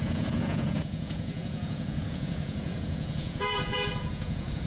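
Street traffic: a motor vehicle's horn gives two short toots about three and a half seconds in, over a steady rumble of engines. A louder engine rumble close by drops away about a second in.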